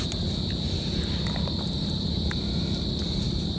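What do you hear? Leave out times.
Insects trilling steadily in one high tone over a low steady rumble, with a few short scrapes of a knife digging into wet sand.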